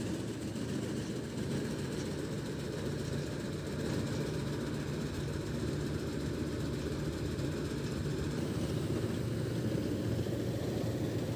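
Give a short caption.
Sonalika DI-60RX tractor-mounted combine harvester running steadily under load while cutting a standing crop. Its diesel engine, reel, cutter bar and threshing machinery make a constant loud mechanical din.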